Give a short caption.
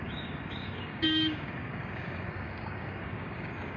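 Road traffic noise from motorbikes and cars driving through floodwater.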